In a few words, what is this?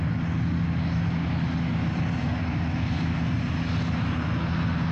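jet engine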